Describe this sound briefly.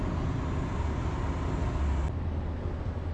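Steady low rumble with a faint hum, loud and unbroken.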